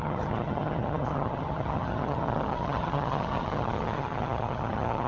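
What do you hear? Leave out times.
Steady road traffic noise from cars on a city street, heard continuously.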